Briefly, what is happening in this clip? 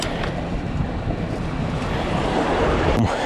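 Small waves washing onto a sandy beach, with wind buffeting the microphone.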